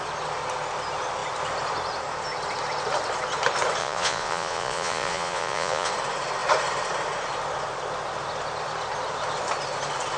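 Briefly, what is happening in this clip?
Amkodor 2661-01 forestry forwarder's diesel engine running steadily as the loaded machine drives slowly over the forest floor.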